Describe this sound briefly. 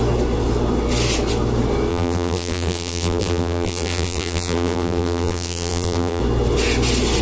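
Charcoal being rubbed and blended into drawing paper with a gloved hand and a small shading tool: a steady scratchy rubbing in runs of quick back-and-forth strokes.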